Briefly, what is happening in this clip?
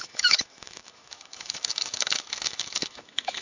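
Hands handling electrical wiring: light rustling and scattered small clicks.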